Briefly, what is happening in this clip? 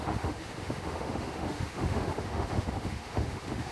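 Wind buffeting the microphone in uneven gusts, over the wash of surf breaking on the beach.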